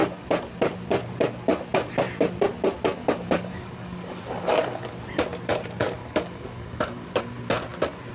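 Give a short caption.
Fingers tapping on a hard plastic toy doctor-kit carry case.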